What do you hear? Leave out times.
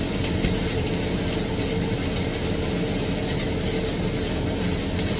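Stick welding arc crackling steadily as a bead is run on a steel pipe test coupon, over a steady machine hum.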